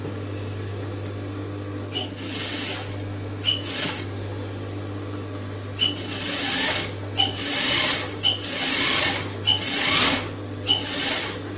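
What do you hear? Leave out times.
Industrial lockstitch sewing machine stitching in many short runs, stopping and starting as the fabric is guided, over a steady low hum.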